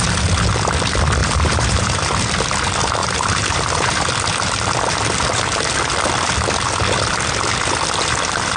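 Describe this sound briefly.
Heavy rain, with water streaming off the roof edge and splashing into a puddle.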